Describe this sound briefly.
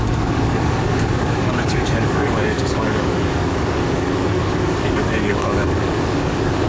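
Steady road and engine drone heard from inside a car cruising at freeway speed, low and even throughout.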